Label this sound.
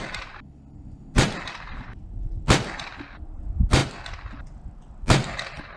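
rifle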